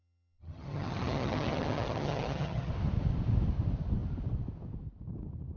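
Wind buffeting the microphone: a gusty rushing noise with a heavy, fluttering rumble. It starts suddenly just after the beginning and eases off about five seconds in.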